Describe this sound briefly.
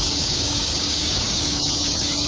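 Dense, steady high-pitched twittering of a large flock of swiftlets flying inside a swiftlet house, under a low steady hum that drops out now and then.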